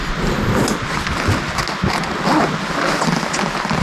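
Rustling of a hiker's jacket and backpack with scattered small clicks and taps as gear is handled.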